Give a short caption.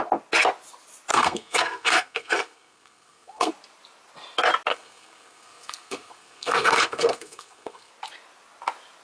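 Makeup products being handled and sorted by hand: glass dropper bottles, plastic tubes and compacts picked up, set down on a tabletop and dropped into a box. Irregular clicks and taps with short rattling clatters.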